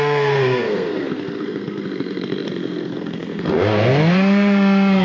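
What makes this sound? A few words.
chainsaw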